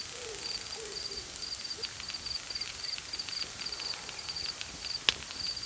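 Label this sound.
cricket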